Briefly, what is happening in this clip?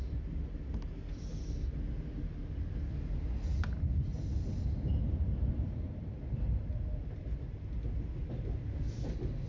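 ES2G "Lastochka" (Siemens Desiro RUS) electric multiple unit running between stations: a steady rumble of wheels on rail, with brief hissing bursts now and then.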